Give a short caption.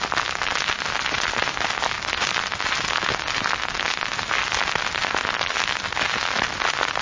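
Dense, steady crackling noise made of many small clicks, a noise texture within a dark ambient track.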